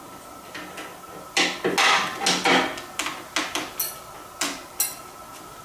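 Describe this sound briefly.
Thin wood veneer sheets and small hand tools being handled on a workbench: scattered light clicks, taps and rustles.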